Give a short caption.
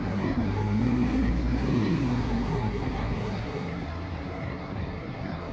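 Street traffic.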